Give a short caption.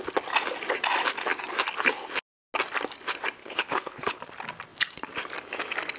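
Close-miked biting into and chewing a cheeseburger: a continuous run of small crunches and mouth clicks.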